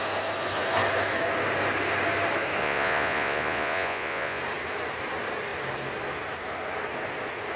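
JR Shikoku 2700 series diesel multiple unit running past on the rails, its engine and wheel noise slowly fading.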